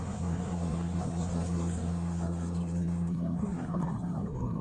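Small tiller-steered outboard motor on an inflatable boat running steadily at speed, a constant drone.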